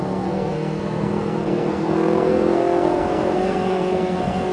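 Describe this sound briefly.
Yamaha MT-25's 250 cc parallel-twin engine running while riding.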